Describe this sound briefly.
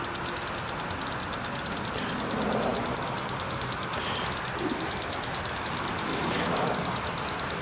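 Steady outdoor background noise, the hum of distant road traffic, swelling slightly a few times.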